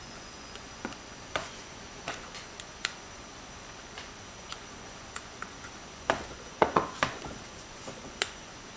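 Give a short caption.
Scattered small plastic clicks and taps as a Braun Series 1 electric shaver's housing is handled and pried at during disassembly.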